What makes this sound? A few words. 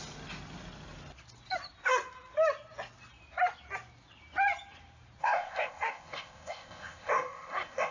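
dog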